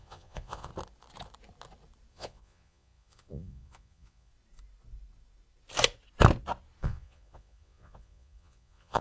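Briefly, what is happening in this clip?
Cardboard being handled and worked by hand on a bench: scattered taps, knocks and scrapes.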